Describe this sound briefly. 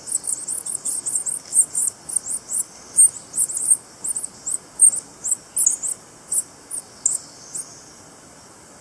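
Songbird calls.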